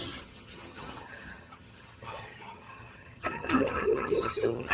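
People laughing and talking over low murmur, with the laughter breaking out loudly about three and a half seconds in.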